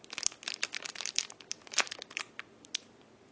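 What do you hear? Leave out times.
Clear plastic packaging crinkling as it is handled.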